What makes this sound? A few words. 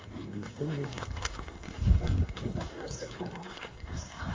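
wind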